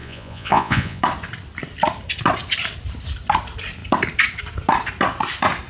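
A rally of one-wall handball: a small rubber handball slapped by gloved hands, striking the wall and bouncing on the court. It makes a run of sharp smacks at irregular intervals, several a second, with the loudest right at the start.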